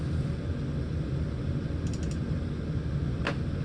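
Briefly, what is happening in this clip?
Steady low rumble of room noise with a few light clicks.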